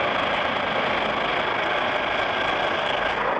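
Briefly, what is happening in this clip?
Automatic car wash's rotating brushes and water scrubbing over the windshield, heard from inside the car as a loud, steady rushing noise.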